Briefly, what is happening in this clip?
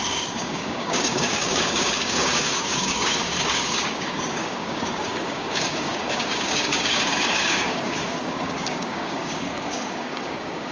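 Light rail tram wheels squealing on the curved track through a street junction.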